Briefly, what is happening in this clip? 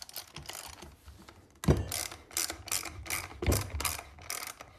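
Ratchet socket wrench on a 19 mm nut, clicking in repeated back-and-forth strokes as the nut holding the buttstock to the buffer tube is loosened.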